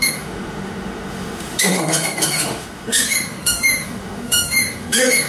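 Squeaky raccoon dog toy squeaking again and again in short, high-pitched squeaks: one near the start, a quick run about two seconds in, then single squeaks every half second or so as a corgi goes for it.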